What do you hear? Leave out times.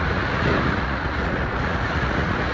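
In-flight audio from an EPP foam FPV model plane.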